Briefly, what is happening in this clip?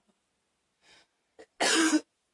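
A woman coughing hard.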